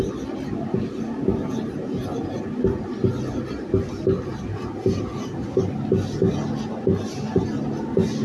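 Marker pen writing on a whiteboard: short, faint strokes and taps coming about two a second, unevenly spaced, as letters are drawn.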